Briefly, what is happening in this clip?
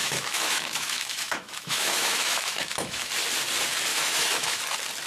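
Clear plastic air-cushion packing pillows being squeezed and wrung hard in the hands: continuous loud crinkling of the plastic.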